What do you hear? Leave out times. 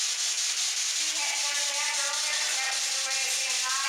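P-SB7 spirit box sweeping through radio stations: a steady hiss of static chopped into rapid, even pulses.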